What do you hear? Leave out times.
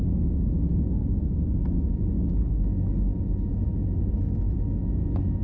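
Jet airliner's turbofan engines at takeoff thrust as the plane lifts off and climbs, heard inside the cabin by the window: a loud, steady low rumble with a faint steady whine over it.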